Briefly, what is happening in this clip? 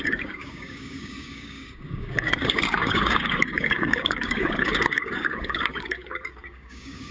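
Scuba regulator breathing underwater.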